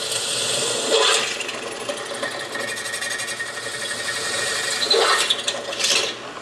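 Vertical milling machine spindle running while a 13/32-inch twist drill is hand-fed down through an RV step support leg. The cut grows briefly louder about half a second in and twice more around four and a half to five and a half seconds in.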